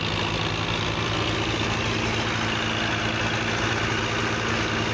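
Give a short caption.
Belarus 510 tractor's diesel engine idling steadily.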